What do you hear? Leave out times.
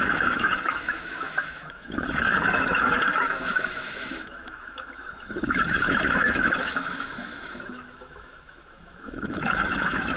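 Scuba regulator breathing underwater.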